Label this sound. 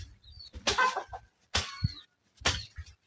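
hoe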